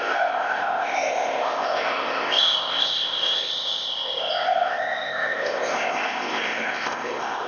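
Dodgeballs being thrown and bouncing on a hard floor in a large echoing hall, with players and onlookers shouting and calling over it throughout, several long calls among them.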